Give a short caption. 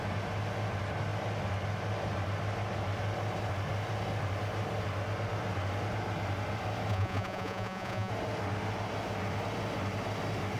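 International Harvester Farmall tractor engine running steadily at constant speed, a low even drone with no change in pitch.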